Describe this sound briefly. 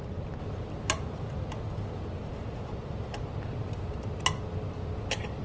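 Steel locknut and conduit connector clicking against the steel electrical box as the ring is turned tight by hand, with pliers gripping the fitting: several sharp metallic clicks at irregular moments over a steady low hum.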